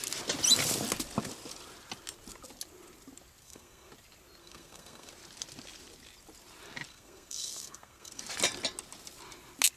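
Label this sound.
mechanical clicking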